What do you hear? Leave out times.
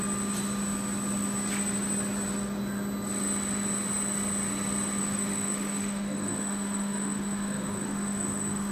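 KUKA KR16 industrial robot arm and DKP-400 two-axis positioner moving under power.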